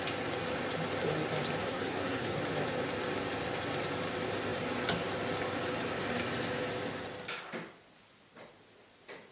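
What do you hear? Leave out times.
Fleischkrapfen frying in hot fat in a pan: a steady sizzle.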